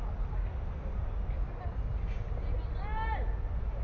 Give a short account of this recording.
迷宮花園, Traffic Sound, Binaural recordings, Zoom H4n+ Soundman OKM II